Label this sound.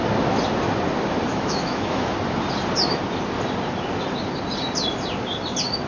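birds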